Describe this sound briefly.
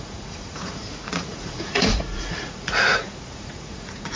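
Hands handling a calculator's plastic battery compartment and its wires on a workbench: a few faint ticks.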